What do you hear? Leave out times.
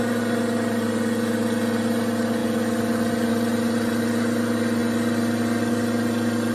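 Case 1830 skid steer loader's diesel engine running steadily while it lifts a heavy crate on its forks.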